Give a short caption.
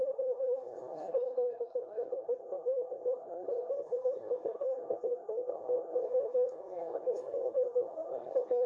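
Elecraft K1 QRP transceiver's speaker playing a received Morse code (CW) signal: a single tone near 500 Hz keyed in dots and dashes over steady receiver hiss.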